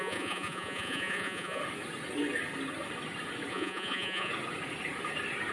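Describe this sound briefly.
Indistinct background chatter of onlookers over a steady rushing noise, with a few short high calls.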